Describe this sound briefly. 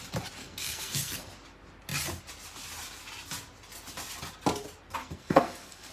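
A large cardboard box being opened by hand: scattered clicks and knocks as the tape is worked at.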